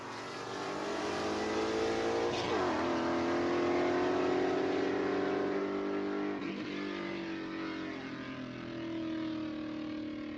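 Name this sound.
car engine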